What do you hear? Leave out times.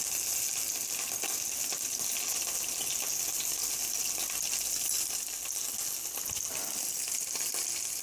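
Hot oil sizzling and crackling steadily under frozen potstickers pan-frying flat side down in a non-stick frying pan while their bottoms brown and crisp.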